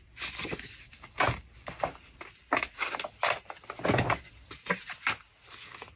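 Paper index cards being handled and sorted by hand: a string of short, irregular rustles and light taps, the loudest a little past the middle.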